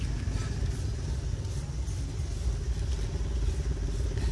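A small engine running steadily, a low pulsing rumble, with faint scraping strokes of green papaya being shredded by hand.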